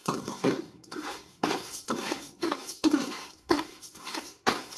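Metal spatula stirring dry parboiled rice grains around a steel parat in repeated strokes, about two to three a second, the grains rattling and scraping on the metal. The jingling rattle (khankhanahat) shows the grains have dried out and their moisture is gone.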